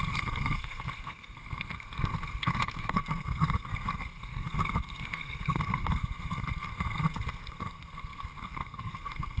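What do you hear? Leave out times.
Mountain bike riding fast over a dirt trail: tyre rumble and wind buffeting the microphone, with sharp rattles and knocks from the bike going over bumps.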